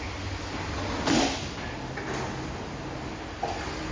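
SMRT C151B train's sliding doors opening at a station stop, with one sharp clunk about a second in as they release, over the steady low hum of the stopped train.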